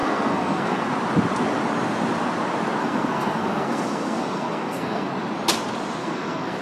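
Steady rumble of an R62A subway train on the elevated IRT line running away down the track, slowly fading. There is a single sharp click about five and a half seconds in.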